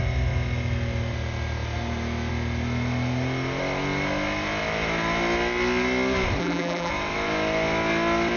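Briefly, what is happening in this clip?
Porsche 718 Cayman GT4 Clubsport's naturally aspirated flat-six, heard from inside the cabin at full throttle, climbing in pitch through the gears with sharp drops at the upshifts.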